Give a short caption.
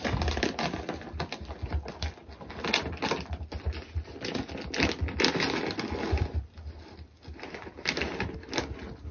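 Rustling and an irregular soft patter of bare feet and a Netherland dwarf rabbit's paws running on a quilted floor cover, in uneven bursts.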